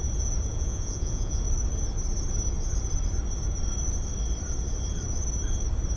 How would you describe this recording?
Insects, Dog sounds, Traffic sound, Beside the farmland and the grass, Binaural recordings, Sony PCM D100+ Soundman OKM II